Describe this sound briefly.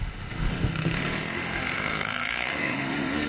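Sport quad engines racing on a dirt track. The rider's own engine, heard close up, revs up and drops back again and again through the corners, with the quad ahead also running.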